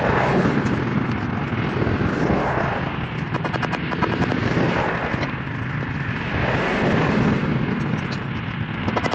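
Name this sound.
pry bar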